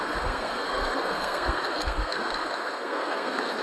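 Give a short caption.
Steady rush of flowing river water.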